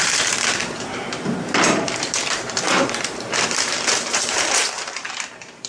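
Clear plastic parts bag crinkling in several bursts as it is handled and opened.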